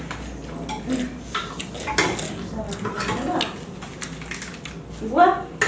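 Light clinks and scrapes of a plate and tableware during a meal, as rice is mixed by hand on a plate, in a string of short sharp clicks.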